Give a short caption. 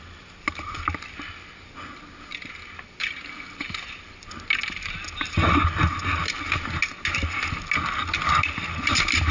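Roller hockey play heard from a goalie's helmet: faint, scattered stick clacks for most of the time.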